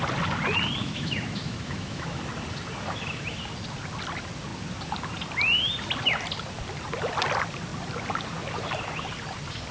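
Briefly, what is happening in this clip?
Small waves lapping on a sandy lake shore as a steady low wash with scattered little splashes.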